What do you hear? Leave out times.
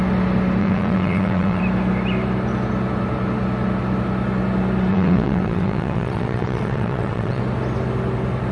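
Truck-mounted crane's engine running steadily, its speed shifting a few times.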